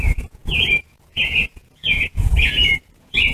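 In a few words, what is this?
animal call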